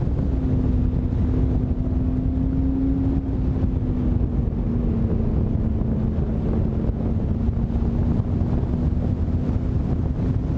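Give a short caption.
McLaren 12C twin-turbo V8 pulling on track.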